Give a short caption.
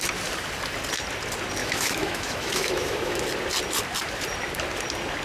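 A knife scraping the scalded scaly skin of a crocodile on a rack of sticks.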